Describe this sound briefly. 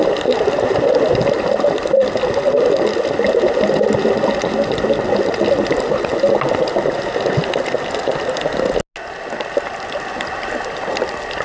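Muffled underwater water noise heard from a camera inside a sealed underwater housing while snorkeling, with scattered faint ticks and crackles.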